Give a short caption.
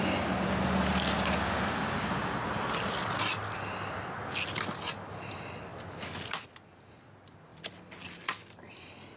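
Fillet knife scraping and clicking against a halibut's bones and the cutting board while the fish is filleted: many short sharp clicks and scrapes. Behind it.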